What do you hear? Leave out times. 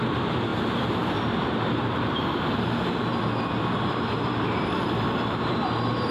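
Electric commuter train running slowly past the platform, a steady loud rumble of wheels on rails and running gear.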